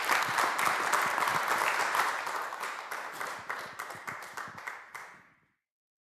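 Audience applauding, the clapping slowly thinning out and stopping about five and a half seconds in.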